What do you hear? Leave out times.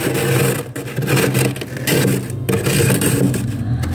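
Steel tumbler scraping thick, flaky frost off a freezer wall: a continuous crunchy scrape full of crackles.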